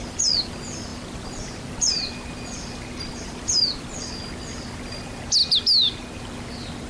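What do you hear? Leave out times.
Forest stream rushing steadily over rocks.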